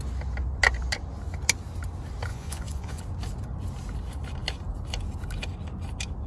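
Light, irregular clicks and ticks of a Phillips screwdriver backing out the small screws on the back of a stock Subaru WRX STI steering wheel, a few sharper ones about a second and one and a half seconds in. A low steady hum runs underneath.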